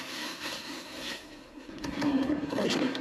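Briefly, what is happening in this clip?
A plastic freezer bag of breadcrumbs rustling and crinkling as it is handled.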